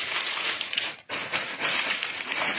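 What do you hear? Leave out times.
Clear plastic wrapping crinkling in the hands as an artificial chrysanthemum head is pulled out of its bag and its fabric petals are worked loose.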